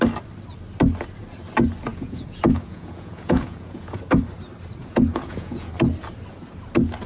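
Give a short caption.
A wooden-handled digging tool striking into hard, stony soil while a hole is dug by hand.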